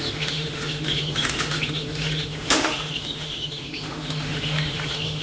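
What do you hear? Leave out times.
Many newly hatched chicks peeping continuously in a dense high chorus over a steady low machine hum.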